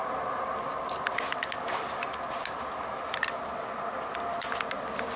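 Irregular light clicks and taps of a metal Zippo lighter being handled and turned in the fingers against a plastic magnifier, with a sharper click about four and a half seconds in.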